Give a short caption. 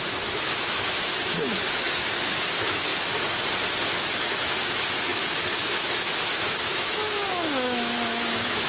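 Steady, even rush of a tall waterfall's falling water, unchanging throughout.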